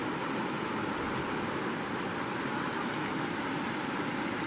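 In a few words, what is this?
rushing noise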